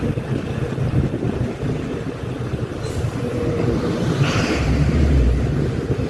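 Road noise on a wet street from a moving vehicle: a steady low engine hum with wind buffeting the microphone. About four and a half seconds in comes a louder rush of tyre hiss and engine as a bus passes close in the opposite lane.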